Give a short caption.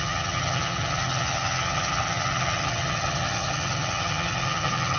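Mahindra 575 DI tractor's four-cylinder diesel engine running steadily while pulling a rotavator that is tilling the soil.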